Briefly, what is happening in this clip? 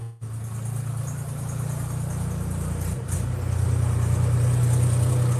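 Steady low hum of a car running, heard from inside the cabin, with a faint high hiss.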